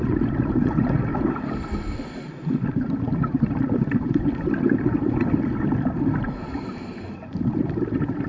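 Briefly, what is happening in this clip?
Scuba diver breathing through a regulator underwater. Each breath is a short hiss as the air is drawn in.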